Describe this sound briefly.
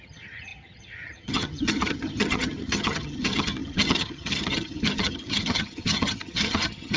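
Hand pump being worked, its handle and plunger clanking and knocking in a fast, rough rhythm while water gushes from the spout onto the concrete.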